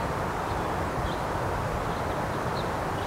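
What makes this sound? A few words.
outdoor ambience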